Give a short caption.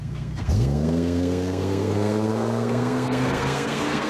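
Ford E-350 Econoline's 6.8-litre Triton V10 idling.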